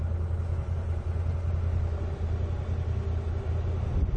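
ComeUp Cub 4S 12-volt electric winch running steadily under load, reeling in its rope to pull the UTV out of mud; a low, even hum.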